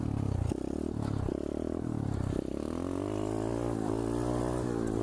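A 2015 SSR 125cc pit bike's single-cylinder four-stroke engine revving in short throttle blips, then held at steady revs while the bike rides a wheelie on a dirt trail.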